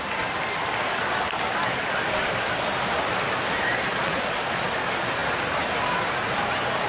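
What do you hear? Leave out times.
Steady noise of a large ballpark crowd: chatter, scattered calls and clapping.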